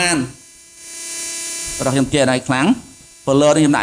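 A man talking in short phrases, and in the pause about a second in a steady electrical hum with a faint hiss underneath.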